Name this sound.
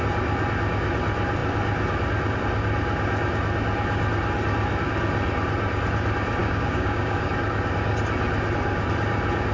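ferry engine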